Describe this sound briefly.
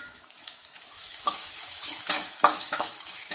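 Chopped onions sautéing in hot oil in a kadai, sizzling, while a spatula scrapes and knocks against the pan as they are stirred.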